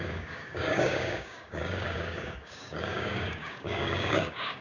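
American Bulldog growling through a tug-of-war over a stuffed toy monkey, a low rumbling growl. It comes in four or five stretches about a second long, each broken by a short pause.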